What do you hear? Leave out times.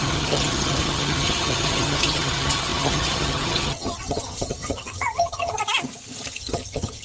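Pan of water at a rolling boil as naengmyeon noodles go in and are stirred with metal tongs.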